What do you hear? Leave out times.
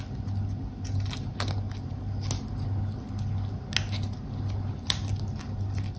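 Stainless steel watch bracelet and deployant clasp being handled and opened: a run of light, irregular clicks and small rattles from the links and clasp blades, a few sharper clicks among them.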